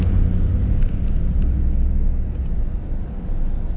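Low, steady rumble of a car driving slowly along a street, heard from inside the cabin, with a few faint ticks about a second in.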